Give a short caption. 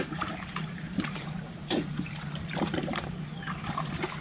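Water splashing and sloshing in a shallow, muddy creek as hands grope along the bank underwater, in short irregular splashes over a steady low hum.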